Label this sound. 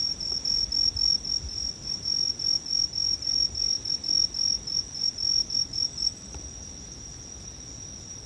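insect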